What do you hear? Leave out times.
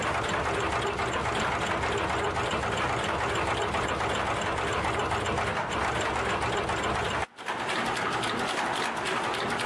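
Automatic radial component insertion machine running: a steady, rapid mechanical clatter.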